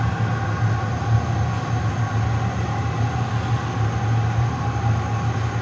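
Steady low drone of a running glass furnace, with a few faint steady whines above it.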